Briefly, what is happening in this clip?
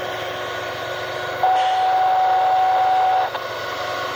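Norfolk Southern diesel locomotives working hard up the Christiansburg Grade, giving a steady engine drone with a constant whine.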